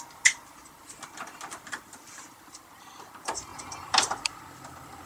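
A few faint plastic clicks and handling rustles from a clip-on current sensor being opened and snapped closed around a wire, the loudest click just over three and a half seconds in.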